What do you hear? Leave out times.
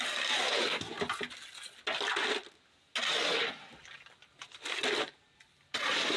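Wet concrete mix being tipped from a metal pan and scraped into wooden stair-step formwork.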